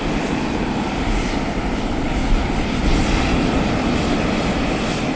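Volcanic fumarole venting steam: a steady, loud hissing rush with a deep rumble beneath it.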